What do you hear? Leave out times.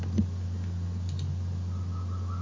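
Computer mouse buttons clicking a few times, mostly in quick pairs like double-clicks, over a steady low hum.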